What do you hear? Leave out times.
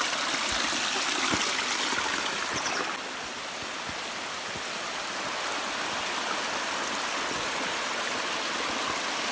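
Small stream waterfalls cascading over granite rock into a pool: a steady rushing, splashing hiss.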